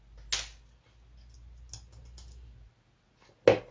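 Sharp clicks and knocks of a screwdriver and a TV power supply board being handled against the set's metal chassis: one click about half a second in, a faint low rumble, then two louder knocks near the end.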